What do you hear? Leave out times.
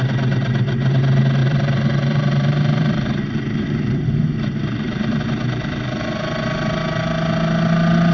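Radical SR3's motorcycle-derived four-cylinder engine at racing revs: the engine note climbs steadily under a long pull.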